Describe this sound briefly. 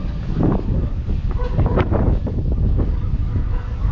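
Wind buffeting the microphone in gusts.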